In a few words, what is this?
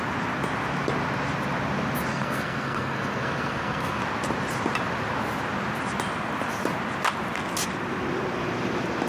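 tennis ball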